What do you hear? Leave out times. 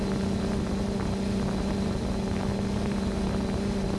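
Quadcopter drone's propellers and motors humming steadily while it hovers, a constant low drone with a faint high whine above it.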